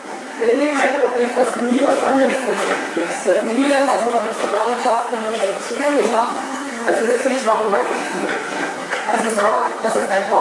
tondatei.de: stadtmuseum lindau mechanische musikinstrumente - tondatei.de: stadtmuseum lindau herlinde koelbl-ausstellung kinderführung
Spuren der Macht, Schlafzimmer in den Metropolen der Welt
Deutschland, European Union